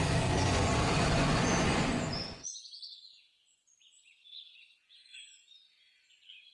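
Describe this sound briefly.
Birds chirping in the background.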